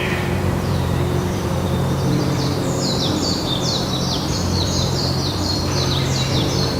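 A small songbird singing a quick run of about a dozen sharply falling high notes, starting a couple of seconds in and ending near the end, over a steady low hum.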